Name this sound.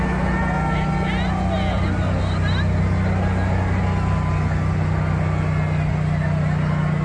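truck engine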